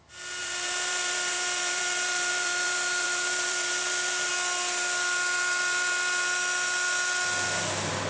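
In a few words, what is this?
router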